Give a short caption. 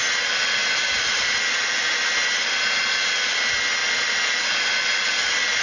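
Cut rim of a glass bottle ground against an aluminum oxide sanding disc on a slow-running (600 RPM) Bauer polisher: a loud, steady hissing grind with a high whine that wavers slightly up and down.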